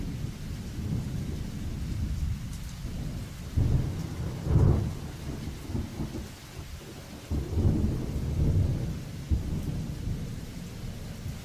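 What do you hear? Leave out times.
Thunderstorm: steady rain with thunder rumbling throughout.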